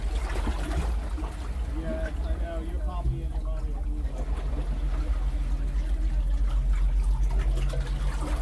Marina District, San Francisco, CA, USA - Kris Wave Organ 2
Wave Organ sounds recorded with a Zoom
13 October